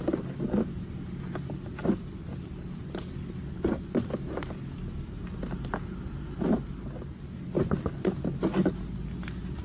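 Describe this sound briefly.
Hands kneading, pressing and stretching a soft slime: irregular sticky clicks, pops and squelches, coming in short runs, over a steady low hum.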